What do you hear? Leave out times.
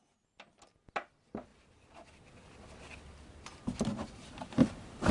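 Short, sharp clacks in four quick groups from a butterfly impact wrench on a wobble extension and 10 mm socket, loosening the water pump pulley bolts.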